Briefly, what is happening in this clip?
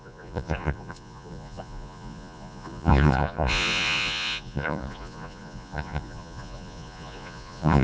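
A scuba diver breathing through a regulator underwater.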